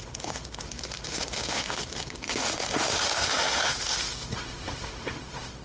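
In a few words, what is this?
packaging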